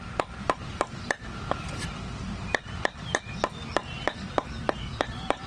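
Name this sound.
cleaver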